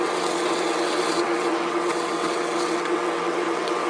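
NEMA 17 bipolar stepper motor stepping under an L298 driver, giving a faint, steady whine of a few held tones, with a few faint high clicks.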